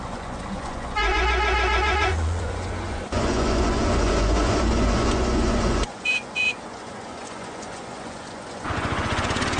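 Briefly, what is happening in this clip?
Vehicle engine sounds running in long steady stretches, broken by horn honks.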